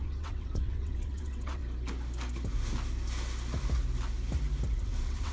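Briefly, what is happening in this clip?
Plastic bags and packing crinkling and rustling as hands dig through a shipping box's plastic liner, with scattered sharp crackles. A steady low hum runs underneath.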